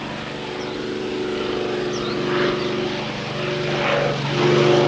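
Light propeller plane's engine running steadily, growing louder.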